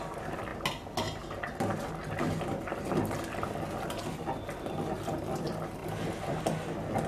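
Steel ladle stirring a simmering pot of green gram and coconut milk, knocking and scraping against the stainless steel pot in scattered light clinks.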